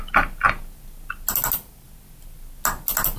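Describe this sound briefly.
Computer mouse clicks: a run of soft ticks.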